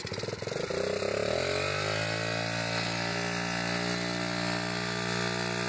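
Small dirt bike engine running low at first, then revving up over the first second or so as the bike pulls away, then holding a steady speed.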